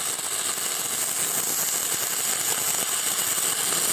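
Shielded metal arc (stick) welding arc burning a 6013 electrode on a horizontal weld: a steady, continuous crackling sizzle.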